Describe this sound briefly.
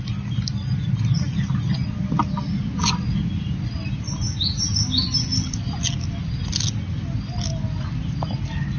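Cats chewing fish, with a few sharp clicks scattered through, over a low steady hum.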